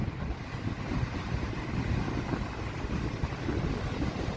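Heavy storm surf: large waves breaking and churning into foam in a steady rumbling wash, with wind buffeting the microphone.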